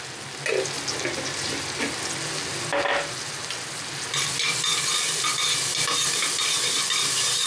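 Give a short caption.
Hot oil and ghee sizzling in a pressure cooker as whole spices fry.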